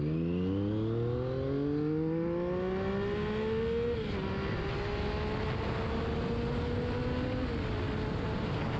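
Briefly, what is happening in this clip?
Triumph Daytona 675R's inline-three engine through a Yoshimura Alpha full exhaust, pulling away and revving up hard.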